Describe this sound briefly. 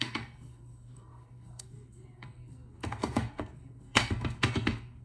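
Several quick clusters of plastic taps and clicks from a Coty Airspun loose-powder tub being opened and tapped.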